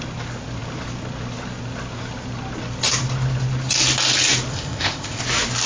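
Masking tape being peeled off a steel table frame in several short noisy pulls, the longest and loudest about three and a half seconds in, as a paint stencil is lifted away. A faint steady hum underneath.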